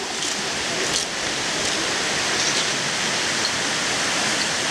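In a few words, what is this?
river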